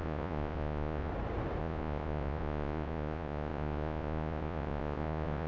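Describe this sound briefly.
Loud, steady outdoor ambience: a dense low rumble of noise with no separate events standing out.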